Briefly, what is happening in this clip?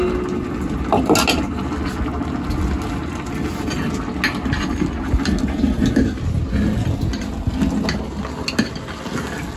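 Metal spoon stirring and scraping in an aluminium cooking pot, with scattered sharp clinks of metal pots and utensils, over a steady hiss.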